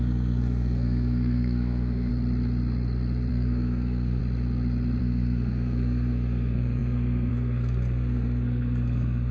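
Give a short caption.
Blue Bird TC2000 bus engine idling steadily.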